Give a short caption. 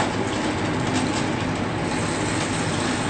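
All-purpose yeast liquid poured in a steady stream from a glass carafe into a stainless steel pressure cooker onto soaked brown rice.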